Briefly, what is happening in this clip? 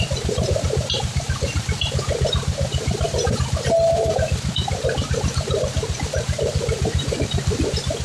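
Tubewell water gushing from the outlet pipe and splashing onto a woven charpai and the ground below, with the pump's engine thudding rapidly and steadily underneath.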